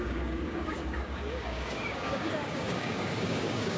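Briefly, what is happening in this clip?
Wooden roller coaster train running along its track.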